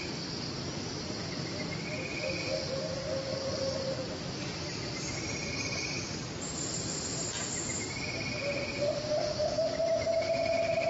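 Steady high insect drone of crickets, with short buzzy trills repeating every two to three seconds. About eight and a half seconds in, a wavering low whistle-like tone starts and grows louder, becoming the loudest sound.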